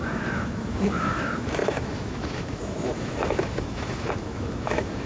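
A crow cawing three times in quick succession, followed by several sharp knocks.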